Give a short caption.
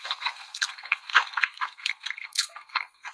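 Close-miked eating of sauce-glazed fried chicken coated in melted cheese: wet, sticky squishing and smacking.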